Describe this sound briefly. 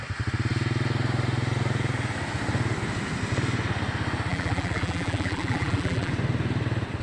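Road traffic on a flooded road: vehicle engines running close by with a loud, low rumble.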